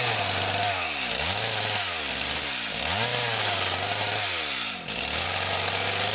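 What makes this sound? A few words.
chainsaw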